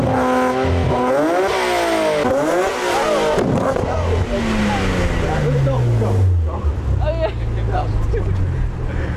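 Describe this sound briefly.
Infiniti G37's 3.7-litre V6 free-revving while parked.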